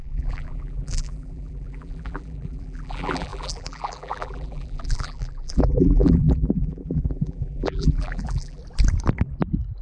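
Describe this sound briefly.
Canal water splashing and sloshing right at a waterline microphone in irregular bursts as a swimmer moves through it.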